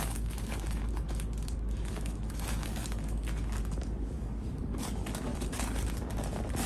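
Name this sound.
plush toy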